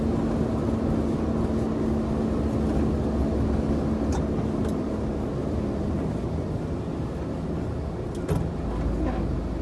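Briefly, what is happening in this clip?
Truck engine running at a steady cruise, with tyre and road noise from a wet highway, heard from inside the cab. The engine drone holds one tone that drops slightly a couple of times.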